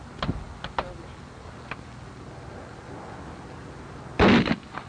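A scoped rifle fired once at the range, a single loud sharp report about four and a half seconds in. A few fainter clicks and knocks come before it.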